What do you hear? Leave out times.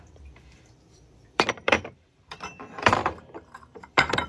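Ceramic plates and bowls clinking and knocking together as they are handled and set down on a table, a handful of sharp separate clinks.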